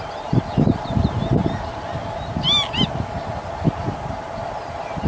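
A bird gives two short honking calls in quick succession about midway, the loudest sound here. Beneath it are soft, irregular low crunches from a water vole feeding on grass at close range, and faint high chirping of small birds in the first half.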